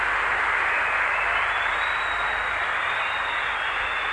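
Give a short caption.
Concert audience applauding, a dense steady clapping that slowly fades, with a low hum underneath.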